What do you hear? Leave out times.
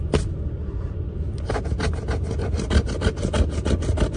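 A coin scratching the coating off a scratch-off lottery ticket: many quick back-and-forth strokes without a break.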